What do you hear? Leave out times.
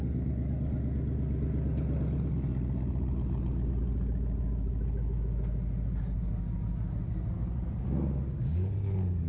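Car engines running.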